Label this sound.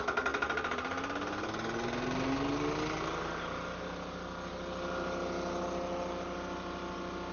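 diesel engine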